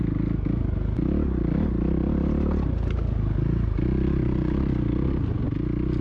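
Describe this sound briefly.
Suzuki RMX450Z's single-cylinder four-stroke engine under way on a dirt bike, revs rising and falling again and again as the throttle is opened and rolled off. Occasional sharp clicks and clatter sound over the engine.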